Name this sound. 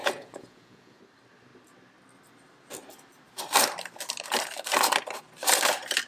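plastic drawers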